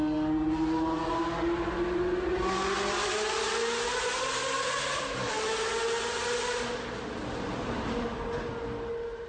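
Sports car engine revving up, its pitch rising steadily as it accelerates. A loud rushing noise comes in from about three to seven seconds in, and near the end the engine holds a steady note.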